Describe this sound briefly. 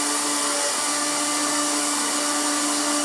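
Hydraulic power unit of a homemade 40-ton forging press, an electric motor driving a hydraulic pump, whining steadily as the ram is worked.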